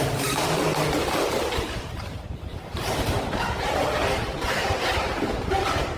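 Inflated latex modelling balloon being twisted and bent between the hands: rubber rubbing and squeaking, with a scratchy, uneven texture and a brief lull near the middle.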